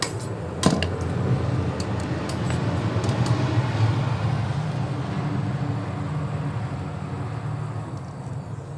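Two sharp metallic clinks about a second apart, then the steady hiss of a gas brazing torch flame, fading near the end, as the capillary tube is brazed into a refrigerator's filter drier.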